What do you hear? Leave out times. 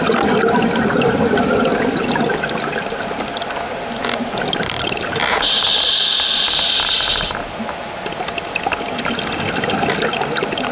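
Scuba diver breathing underwater through a regulator.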